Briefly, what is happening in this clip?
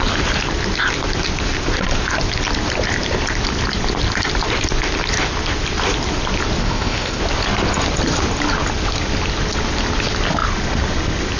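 Siberian Husky puppies eating from a metal bowl: a continual patter of small clicks, smacks and chewing noises as they lap and bite at the food.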